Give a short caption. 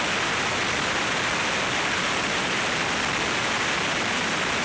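Steady rush of wind over an externally mounted camera on a light aircraft in cruise flight: an even, unbroken hiss-like noise with no distinct engine note.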